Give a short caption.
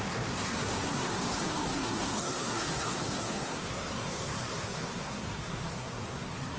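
Road traffic going by.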